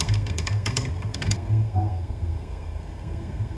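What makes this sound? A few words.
coffee stirring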